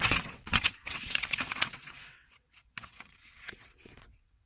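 Thin printed paper invoice sheets rustling and crinkling as they are handled and flipped, densest in the first two seconds, then a few scattered crackles as the pages settle.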